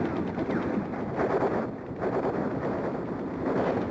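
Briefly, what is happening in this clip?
Continuous battle gunfire.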